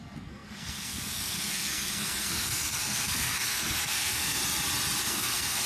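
Steam locomotive's open cylinder drain cocks hissing loudly as the engine approaches slowly. The hiss starts about half a second in and eases off near the end.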